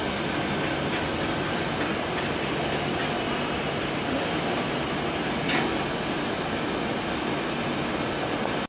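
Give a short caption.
Steady mechanical hum and hiss of a running twin-screw extruder line, with a few faint ticks.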